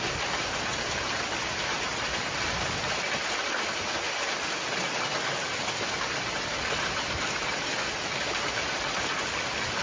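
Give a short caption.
Heavy rain mixed with hail pouring down steadily.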